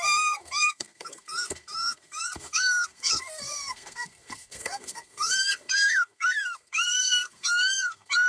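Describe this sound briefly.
Young puppies whining and crying.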